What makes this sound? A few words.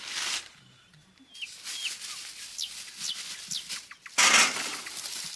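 plastic bag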